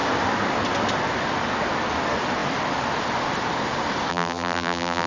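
Steady city street traffic noise: an even wash of passing-car sound with no single vehicle standing out.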